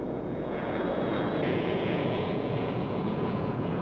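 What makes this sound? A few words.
jet aircraft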